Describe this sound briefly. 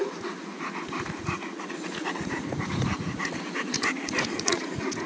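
German Shepherd dog panting close by in quick, soft rhythmic breaths.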